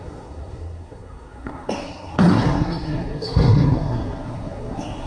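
Volleyball struck hard twice, about a second apart, each hit echoing in a sports hall, the first about two seconds in.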